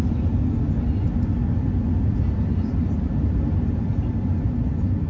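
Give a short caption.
Airliner cabin noise in flight: the steady low rumble of the jet engines and rushing air heard from inside the passenger cabin.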